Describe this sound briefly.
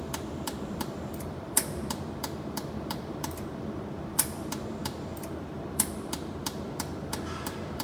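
Jewelry laser welder pulsing on stainless steel.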